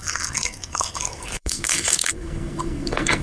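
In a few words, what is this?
chewing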